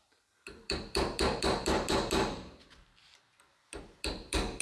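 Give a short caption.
Hammer striking a punch to drive the dust shield off a CV joint held in a bench vise.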